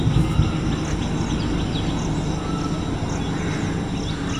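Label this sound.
birds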